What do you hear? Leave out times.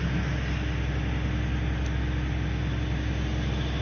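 Diesel train engine heard from inside the carriage, running with a low pulsing drone.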